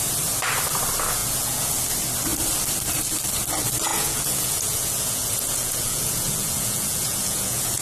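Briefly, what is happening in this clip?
Chopped onions, green chillies and curry leaves frying in hot oil in a kadhai: a steady sizzle.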